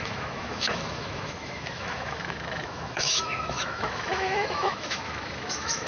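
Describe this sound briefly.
About five sharp, separate knocks of a knife on a wooden chopping board.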